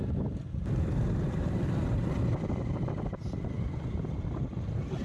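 Motorcycle engine running at road speed, a steady low rumble, with wind buffeting the microphone.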